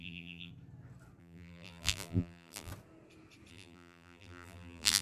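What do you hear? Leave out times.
Grey-cheeked bulbul (cucak jenggot) singing: four loud bursts of rapid, sharp repeated notes, each ending in a shorter buzzy trill, with pauses between phrases.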